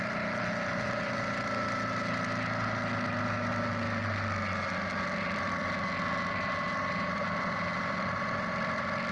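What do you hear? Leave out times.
BMW R nineT's boxer twin engine running under way, its note sliding down and back up a few times as the throttle changes, over steady wind and road noise.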